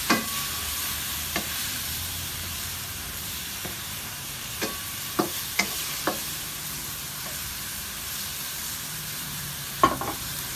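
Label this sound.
stir-fry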